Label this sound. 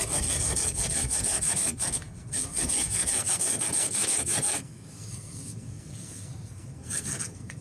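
hand saw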